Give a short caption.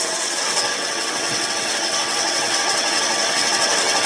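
Band saw running and cutting through a thick wooden block: a steady motor hum under the rasp of the blade in the wood.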